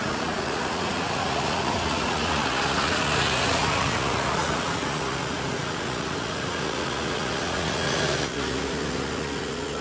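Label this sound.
engine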